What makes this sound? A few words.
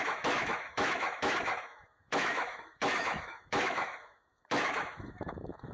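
pistol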